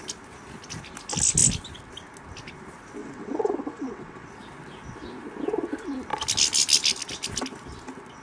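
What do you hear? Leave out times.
European goldfinches twittering in short, busy bursts.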